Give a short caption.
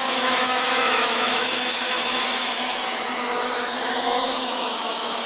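A Cheerson CX-20 quadcopter's motors and propellers buzzing in flight, with a pitch that wavers up and down.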